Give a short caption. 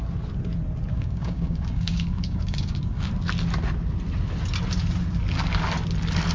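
Wind buffeting the microphone in a steady low rumble.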